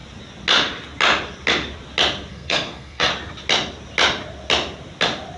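Ten sharp hand claps, about two a second, each dying away quickly.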